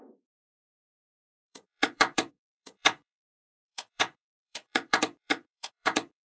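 Small magnetic balls snapping into place one at a time: a run of about sixteen sharp clicks in quick clusters, with a brief soft rustle at the start.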